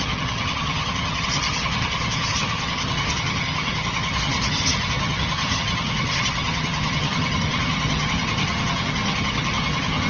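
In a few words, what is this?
sandpaper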